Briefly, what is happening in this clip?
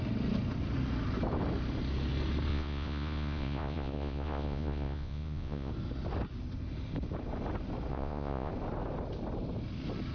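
Yamaha motorcycle engine running while being ridden at low speed, its pitch shifting in steps, with wind rushing over the microphone.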